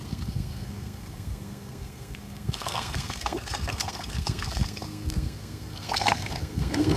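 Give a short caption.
A hooked speckled trout splashing at the surface beside a kayak, in two spells.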